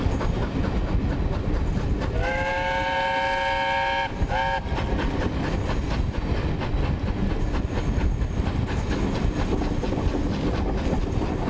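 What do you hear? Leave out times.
Coaches of a train hauled by BR Britannia class steam locomotive 70013 Oliver Cromwell running at speed, heard from an open carriage window: a steady rumble with wheels clicking over rail joints.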